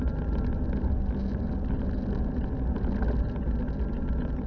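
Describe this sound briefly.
Snowmobile running steadily along a trail, its engine note drifting gently up and down under a heavy low wind rumble on the microphone.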